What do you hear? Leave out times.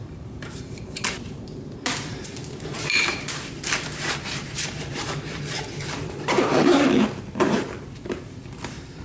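Camera gear being handled and packed into a padded camera shoulder bag: small clicks and clatter of the camera, lens and filters.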